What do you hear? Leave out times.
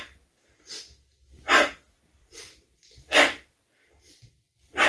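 A man breathing hard in a steady rhythm while doing squats.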